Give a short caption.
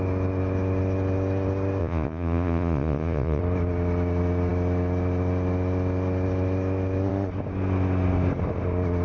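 Kawasaki Z900's inline-four engine through a Zard full exhaust system, heard on board while riding.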